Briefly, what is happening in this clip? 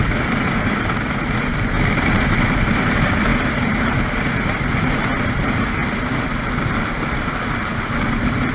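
Motorbike engine idling while stopped, with a steady hum of city traffic around it.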